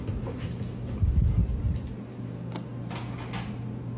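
A few light clicks of a golden retriever's nails on a hardwood floor as it walks, with a dull low thump a little over a second in.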